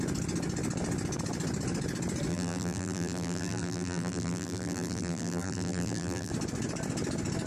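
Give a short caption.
Engine of a bangka outrigger motorboat running steadily while under way: a loud, constant drone that does not change in pitch.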